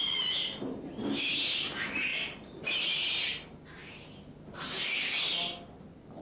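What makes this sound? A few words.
baboon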